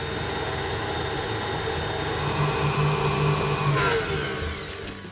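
Electric stand mixer running with its flat beater through almond cream batter, a steady motor whine that winds down and fades from about three and a half seconds in.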